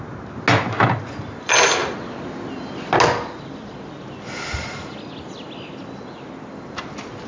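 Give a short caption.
Scattered short clinks and knocks of things being handled, glass among them.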